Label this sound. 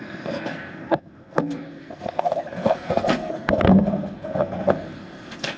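voice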